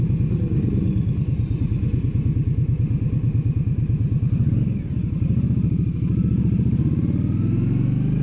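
2016 Indian Scout Sixty's liquid-cooled V-twin engine running under way with a steady pulsing exhaust beat. It dips briefly about four and a half seconds in, then its note climbs as the revs rise.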